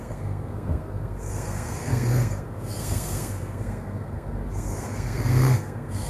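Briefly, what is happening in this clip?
A sleeping child snoring.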